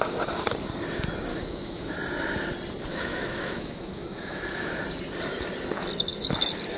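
Insects chirring steadily in a faint, high, unbroken buzz. A lower pulsing call repeats three times in the middle.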